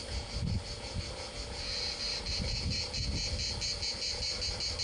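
Cicadas shrilling in a rapid rhythmic pulse, about five pulses a second, growing louder about two seconds in. Irregular low thumps and rumble on the microphone underneath.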